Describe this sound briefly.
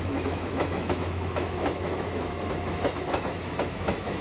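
ICF passenger coaches running past close by at speed, wheels clicking over the rail joints in a steady clickety-clack.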